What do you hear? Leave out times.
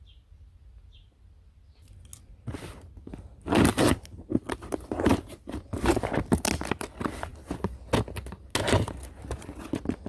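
Crumpled kraft packing paper rustling and crunching, with cardboard box flaps and a boxed product knocking and scraping as they are handled.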